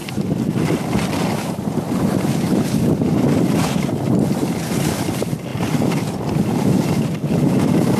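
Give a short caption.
Skis scraping and hissing over packed snow on a downhill run, with wind buffeting the microphone; the noise rises and falls unevenly.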